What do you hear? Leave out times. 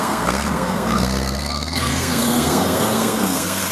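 Home-built racing tractor engines revving hard, their pitch rising and falling as they labour along a muddy track.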